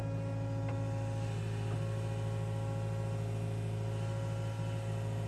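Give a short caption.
Hydraulic excavator's diesel engine running steadily while the boom lowers a suspended concrete block.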